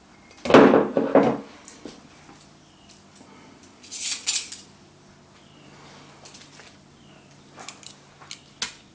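Water poured from a glass cup into a ceramic slow-cooker crock, a short splash about half a second in. A brief hiss follows, then light clicks of metal tongs against the platter and crock as ribs are lifted in.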